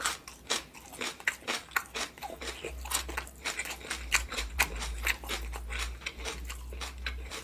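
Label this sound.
celery chewing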